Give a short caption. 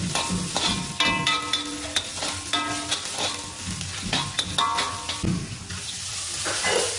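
Sliced onions sizzling in hot oil in a black wok, stirred and scraped with a metal spatula, with frequent clicks and scrapes of metal on the pan.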